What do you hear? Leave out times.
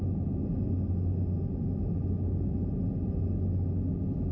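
Steady in-flight cabin noise of a CRJ200 regional jet: a deep, even rumble of airflow and its rear-mounted GE CF34 turbofans, with a faint steady whine above it.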